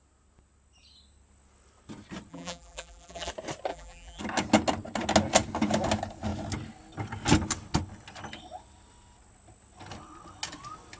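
Sony SLV-EZ735AZ VHS video recorder taking in a cassette: clicks and clunks as the tape goes into the slot, then the loading mechanism's motor whirring and clattering as it draws the cassette in and threads the tape, loudest about four and a half to seven and a half seconds in. After that come a few quieter clicks and a faint steady whine from the mechanism.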